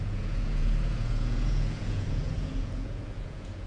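Low rumbling background noise with a hiss that swells about a second in and eases off toward the end.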